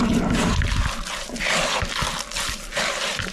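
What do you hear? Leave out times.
A puppy making intermittent sounds, on and off, mixed with scattered short knocks and rustling.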